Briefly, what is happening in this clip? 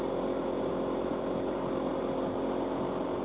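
Outboard motor running steadily at speed while towing two kneeboarders, with a rush of water and wake spray.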